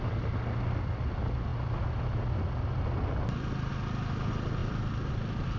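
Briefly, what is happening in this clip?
Motorcycle engine running steadily at cruising speed.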